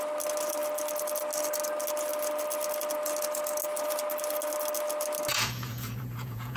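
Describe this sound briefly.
Small clicks and scratches of a plastic candy-kit stick and tray being handled.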